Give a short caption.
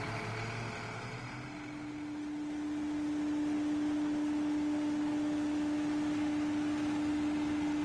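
Harsco 6700SJ2 track tamping machine's diesel engine and hydraulics running.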